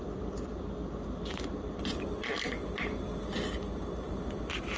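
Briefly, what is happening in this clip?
Vegetables being cut up.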